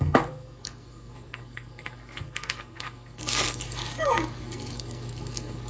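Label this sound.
plastic wrapper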